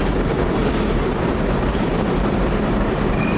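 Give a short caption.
New York City subway train pulling into the station on the far track, with a steady rumble from its wheels and motors.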